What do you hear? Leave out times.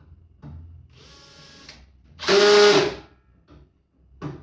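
Cordless drill-driver driving screws to fix a handle to a battery case.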